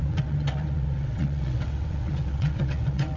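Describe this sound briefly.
CAT 307E2 mini excavator's diesel engine running steadily under digging work, its note dipping and rising a few times. Frequent short knocks and clanks are scattered through it.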